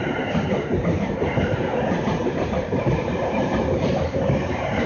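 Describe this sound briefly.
Tokaido Line electric commuter train pulling away from the platform.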